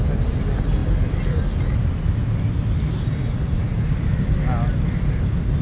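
Outdoor background noise: a steady low rumble with faint distant men's voices calling out a couple of times.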